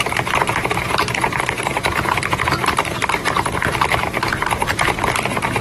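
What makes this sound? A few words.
mechanical keyboard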